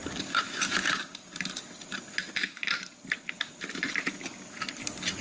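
Irregular light clicks, taps and rattles of small circuit boards and wires being handled and pressed into a plastic electrical enclosure.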